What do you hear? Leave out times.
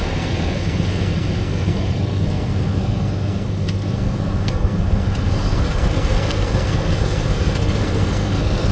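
An engine idling steadily with a low, even hum.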